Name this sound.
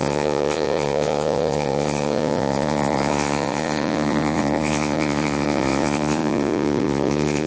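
chainsaw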